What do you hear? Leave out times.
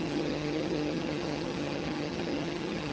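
Stationary exercise bikes whirring steadily as riders pedal hard, with a constant low hum.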